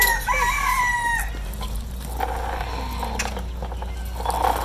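A single pitched animal call, about a second long, a moment in.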